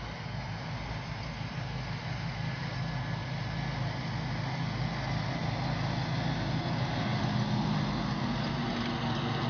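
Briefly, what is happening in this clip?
John Deere 5075 tractor's diesel engine running steadily under load as it pulls a rotavator through dry soil.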